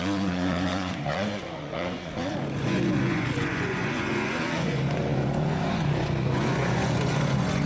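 Motocross bike engines revving hard on a dirt track, their pitch rising and falling as the riders throttle on and off, with a short dip about one and a half seconds in.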